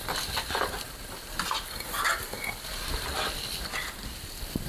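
Hands crumbling a root ball and working loose, perlite-heavy potting mix in a pot: soft, scattered rustling and crackling of soil and grit, with one sharper tap near the end.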